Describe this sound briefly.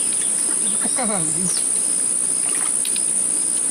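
A steady, high-pitched insect chorus shrilling without a break.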